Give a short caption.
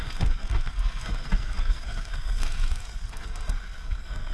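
Wind buffeting a handlebar-mounted microphone over the rattle and jolting of a cyclocross bike ridden fast across rough, bumpy grass, a low rumble broken by many small knocks.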